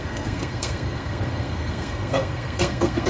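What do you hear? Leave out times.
A spatula scraping and tapping against a plastic bowl as raw shrimp are tipped from it into a large aluminium stockpot of broth: a string of sharp, irregular clicks and knocks.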